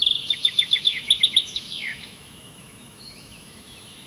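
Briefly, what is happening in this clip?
Several small birds singing and chirping with short, varied high notes.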